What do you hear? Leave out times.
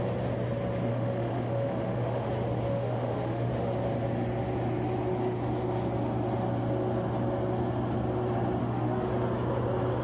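Tractor-powered peanut thresher running steadily, a constant mechanical drone with a few held humming tones from the engine and the spinning drum.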